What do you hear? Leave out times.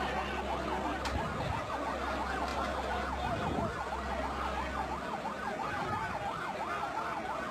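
Emergency-vehicle siren sounding in fast rising-and-falling yelp sweeps.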